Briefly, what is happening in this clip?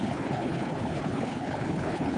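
Small creek waterfall pouring over a rock ledge: a steady, close rush of falling water.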